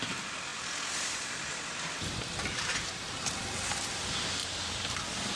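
Steady outdoor background noise like road traffic, with a deeper low rumble setting in a little before halfway and a few faint knocks.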